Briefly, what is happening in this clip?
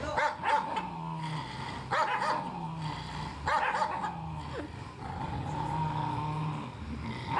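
Dogs growling at each other.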